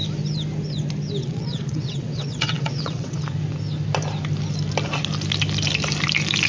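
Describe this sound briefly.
Chickens clucking nearby over a steady low hum, with a fast run of high, short chirps from a small bird in the first part. Later, slices of eggplant frying in oil in a pan over a wood fire sizzle as they are turned with a metal utensil, with a few sharp clicks.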